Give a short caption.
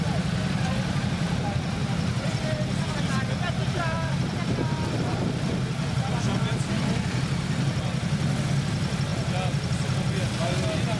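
Ducati V-twin motorcycle engines idling steadily, a low even rumble with no revving, while people talk indistinctly over it.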